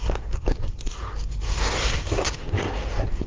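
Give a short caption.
Person biting and chewing soft, snow-like white ice: crisp crunches and crackles picked up close by a clip-on microphone.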